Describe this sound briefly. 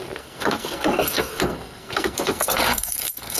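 Keys jangling, with irregular clicks and rustling handling noise and no engine running. The car's battery is dead.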